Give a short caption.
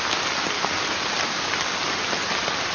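Steady rainfall: an even hiss of rain with faint, scattered drop ticks.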